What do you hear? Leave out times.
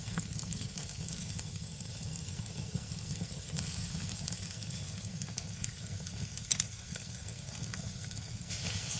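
Wood fire burning in a mud-built fireplace: a steady hiss and low rumble with scattered small crackles.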